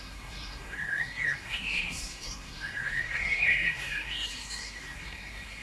A Serrières en allant vers la via Rhôna passage de jeunes cyclistes en écoutant les merles.
8 June 2022, 16:45